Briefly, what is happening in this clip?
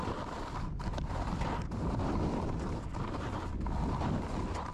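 Skis scraping and carving over packed snow on a downhill run, with wind rushing on the microphone.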